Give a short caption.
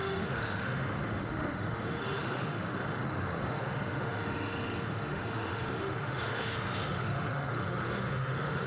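Motorcycle running on the road in traffic: a steady mix of engine and road noise heard from the rider's own camera.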